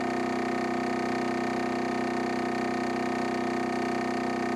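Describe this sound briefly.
Military 2 kW diesel generator set running steadily at constant speed.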